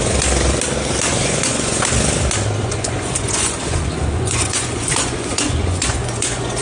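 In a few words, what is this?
tree branches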